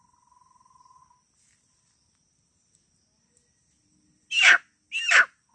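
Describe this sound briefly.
Domestic hen squawking in distress while held by its legs, in three bouts of short, harsh, loud calls.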